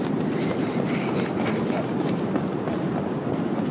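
Footsteps on firm beach sand as someone runs, soft irregular steps over a steady background rush.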